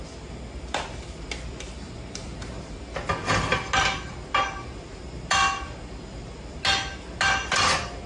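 A frying pan being handled on a portable gas stove: a scattering of sharp metallic knocks and clanks, some with a brief ring. The loudest comes about five seconds in, and a cluster follows near the end.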